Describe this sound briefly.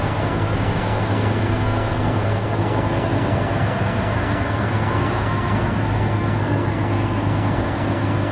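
Doosan DX225LCA crawler excavator's diesel engine running steadily under working load as it digs and loads dirt into a dump truck, with a constant low hum.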